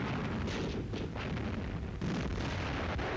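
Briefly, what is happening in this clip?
Battle sounds on an old newsreel soundtrack: machine-gun and cannon fire with explosions in dense succession.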